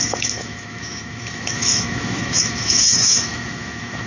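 Short hissing scrapes of a knife working at the head of a groundhog carcass on a wooden cutting board, in three bursts, the longest and loudest about three seconds in, with a few light clicks.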